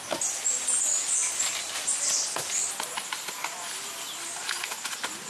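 Leaves and grass rustling as a leafy shrub and grass turf are handled and pressed into place, with a scatter of sharp clicks and taps, the loudest about one second and about two seconds in.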